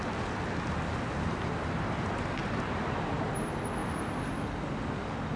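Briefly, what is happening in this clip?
Steady street traffic noise as cars drive past.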